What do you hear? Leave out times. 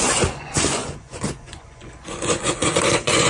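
Packing tape and plastic wrapping being scraped, cut and torn off a package by hand, in two stretches of scraping and tearing with a few clicks between. The package is wrapped tightly in tape.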